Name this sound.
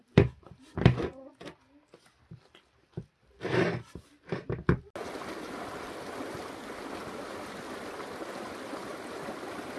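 stream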